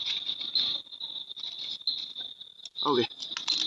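Paper and dry leaves being crushed by hand, a crackling rustle that stops about a second in, over a steady high chorus of crickets.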